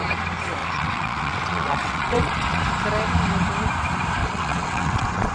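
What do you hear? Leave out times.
Diesel engine of farm machinery running steadily.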